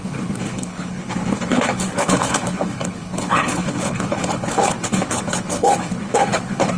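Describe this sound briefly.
Scattered clicks and taps of a hand tool against the screws and plastic side fairing of a motorcycle as the screws are taken out.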